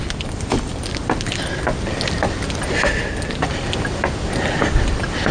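Footsteps of a hiker climbing weathered wooden trail steps in boots, a sharp step about every half second or so, about ten steps at an even pace.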